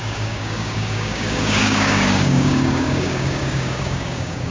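A motor vehicle passes close by, its engine noise swelling to a peak about two seconds in and its pitch falling as it goes away, over a steady low engine hum.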